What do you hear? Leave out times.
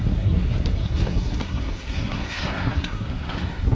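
Wind buffeting the camera microphone as a mountain bike descends a dry dirt singletrack, with the tyres crunching over loose rock and the bike rattling.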